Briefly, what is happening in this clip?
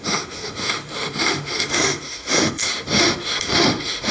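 Jeweller's piercing saw cutting out the spokes of a small metal escape wheel blank, in quick even rasping strokes.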